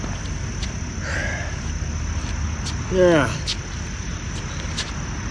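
Crickets chirring steadily in a high, even drone, with a man's short groaning exhale that falls in pitch about three seconds in, from the strain of a set of pushups.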